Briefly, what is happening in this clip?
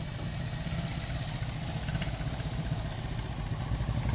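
Engines of a wartime jeep and a military motorcycle running at low speed as they drive slowly past.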